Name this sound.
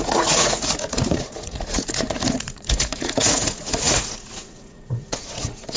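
plastic wrap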